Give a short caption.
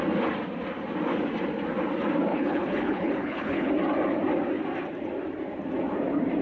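Kawasaki T-4 jet trainer's twin turbofan engines on landing approach: a steady jet roar that grows louder as the aircraft closes in.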